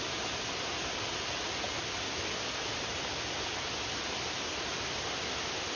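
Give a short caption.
Tufa waterfall pouring over limestone steps into a brook.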